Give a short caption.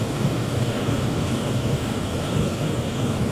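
Heavy rain beating on a car's roof and windshield, heard from inside the cabin as a steady, dense patter.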